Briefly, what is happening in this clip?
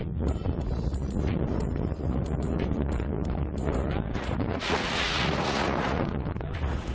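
Freefall wind rushing over the camera microphone during a tandem skydive, a loud, steady buffeting rumble.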